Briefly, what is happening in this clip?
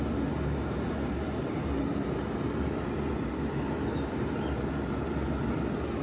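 1996 Bard 3-ton wall-mounted heat pump running steadily in cooling mode: a low compressor hum under the steady rush of the outdoor condenser fan.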